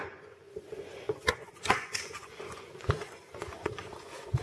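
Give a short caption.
Scattered light clicks and knocks of handling, as a coloured pencil and the camera are moved about over a tabletop, over a faint steady hum.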